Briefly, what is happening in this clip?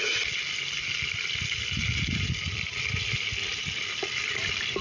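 Sliced onions frying in hot oil in an aluminium pressure cooker.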